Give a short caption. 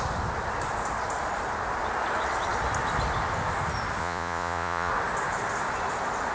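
Woodland ambience: a steady rush with a low rumble of wind on the microphone and a few faint, high bird chirps.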